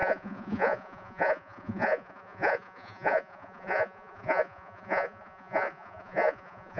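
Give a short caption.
Belgian Malinois barking steadily at a helper in a blind: the hold-and-bark of IPO protection work, where the dog keeps the cornered helper in place by barking.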